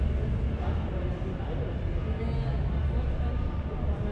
berlin, bürknerstraße: in front of radio aporee - saturday night steet sounds
sitting in front of my door, on the sidewalk, listening to the saturay night sounds of the street, a warm spring night.
(tech: SD702 Audio Technica BP4025)